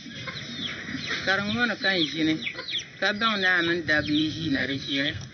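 A hen clucking, heard from about a second in, with people's voices around it.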